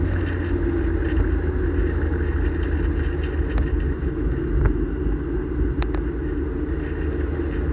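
Mazda MX-5 driving on an open road, heard inside the cabin: a steady low rumble of engine and tyre noise, with a few light clicks around the middle.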